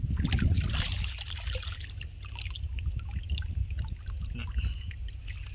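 Shallow seawater splashing and trickling around a giant trevally held in the water by hand as it is revived for release, with a burst of splashing about half a second in and scattered drips after, under a steady low rumble.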